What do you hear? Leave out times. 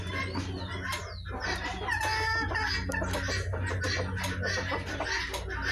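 Chickens clucking in a run of short calls.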